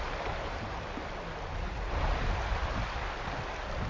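Shallow river running steadily over a stony bed, with gusty wind rumbling on the microphone.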